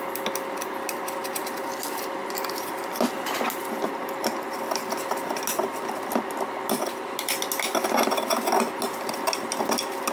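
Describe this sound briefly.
Small M4 screws, washers and nylock nuts clinking and rattling as they are handled and fitted into frame parts, with scattered sharp clicks and light scraping.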